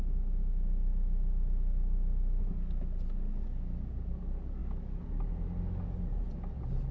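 Four-wheel drive's engine running at low revs while driving slowly, a steady low drone heard from inside the cab, its pitch shifting up and down a few times.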